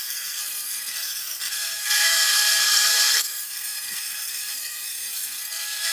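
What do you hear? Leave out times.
Bandsaw running with a steady high whine as it rips small logs into boards.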